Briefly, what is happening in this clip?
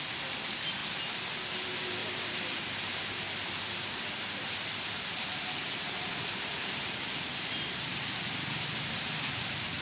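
Heavy downpour: a steady hiss of rain on a flooded street, with water pouring off a roof edge and splashing onto the pavement close by.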